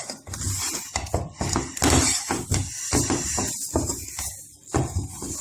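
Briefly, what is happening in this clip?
Wooden spoon scraping and knocking against an enamel saucepan as thick carrot fufu is turned and mashed, in irregular strokes.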